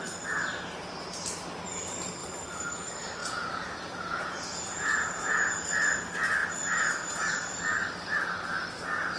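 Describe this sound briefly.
Juvenile grey hornbill calling.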